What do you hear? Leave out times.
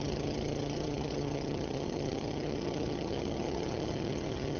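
Racing kart engine heard on board. Its pitch climbs steadily as the kart speeds up.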